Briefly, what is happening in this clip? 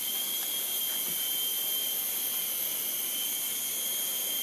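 Small electric remote-control toy helicopter flying, its motor and rotors giving a steady high-pitched whine that wavers slightly in pitch.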